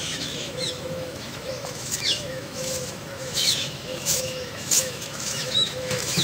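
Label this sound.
broom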